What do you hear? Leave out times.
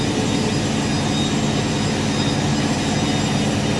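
Machinery running steadily, a hum of several low tones over a noisy drone with a faint high whine.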